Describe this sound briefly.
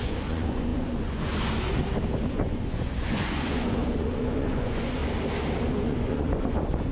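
Sailboat under way in strong wind.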